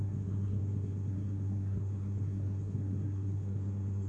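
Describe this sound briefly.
Cabin drone of an ATR 42-500's Pratt & Whitney PW127 turboprop engines and propellers at climb power, heard from a seat beside the propeller: a loud, steady low hum with a strong deep tone.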